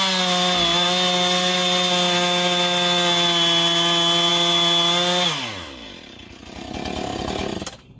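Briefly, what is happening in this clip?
Gas chainsaw cutting into a straw bale wall at full throttle.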